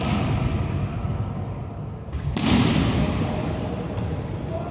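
Volleyball game in a large sports hall, the sound echoing: a few sharp knocks of the ball near the start and a louder sudden hit a little past halfway that rings out in the hall.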